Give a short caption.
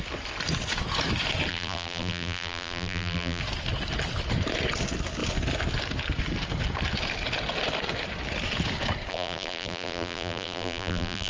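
A mountain bike ridden over a dirt trail: a steady low rumble of riding with frequent rattles and clicks from the bike over the rough ground.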